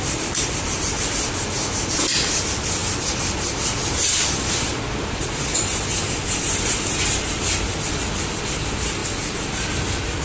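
Metal parts of a tractor's planetary gear and brake assembly scraping and rubbing as they are turned and fitted by hand, with a few light metallic clicks along the way.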